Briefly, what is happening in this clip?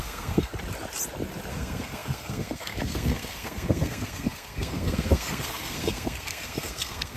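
Wind rushing over the microphone and water washing along the hulls of a Hobie 16 catamaran under sail.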